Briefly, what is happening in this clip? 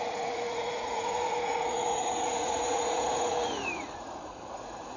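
Eureka bagless upright vacuum cleaner running with its hose drawing from a bucket of water: a loud, steady motor whine that creeps slightly higher.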